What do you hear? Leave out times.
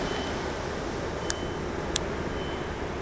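Steady outdoor background noise with a low rumble.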